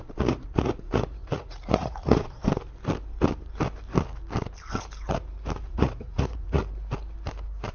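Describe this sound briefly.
Close-miked biting and chewing of a crunchy yellow-green ball treat on a stick.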